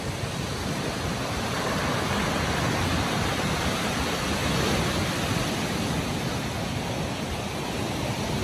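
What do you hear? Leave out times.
Ocean surf breaking and washing over a rocky, pebbly shore.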